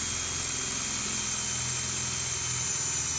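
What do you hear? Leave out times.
Handheld power drill starting up and running at a steady speed with a high motor whine, a twist bit drilling through a hand-held aluminum bracket.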